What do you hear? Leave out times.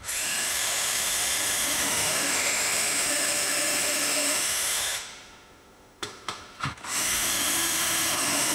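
Cordless drill boring holes through the steel sleeves of a drilling jig into a drawer front panel.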